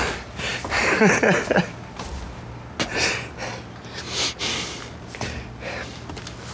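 A man's voice: a short wordless vocal sound about a second in, then a few breathy snorts and exhalations through the nose, like quiet chuckling to himself.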